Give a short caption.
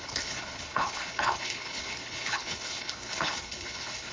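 Beef bulgogi and onions frying in a stainless steel skillet with a low, steady sizzle while being stirred with a slotted spoon. The spoon knocks and scrapes against the pan in irregular sharp clacks.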